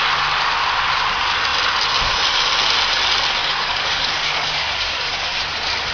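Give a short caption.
Sound-fitted 00 gauge model diesel locomotive running.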